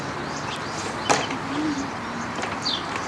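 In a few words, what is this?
birds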